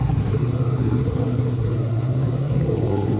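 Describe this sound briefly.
KTM 1290 Super Adventure S V-twin engine running under way, heard from a camera on the bike.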